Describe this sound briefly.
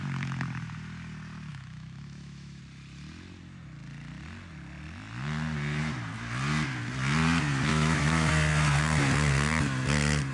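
KTM 450 quad's single-cylinder four-stroke engine revving up and down again and again as the ATV is wheelied, its pitch rising and falling with the throttle.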